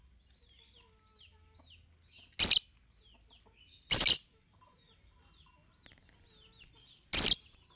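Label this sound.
bird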